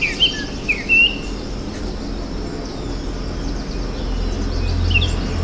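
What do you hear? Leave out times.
Metal palette knives scraping and clicking against each other and a wooden palette as thick paint is scraped off and pushed into the palette's wells.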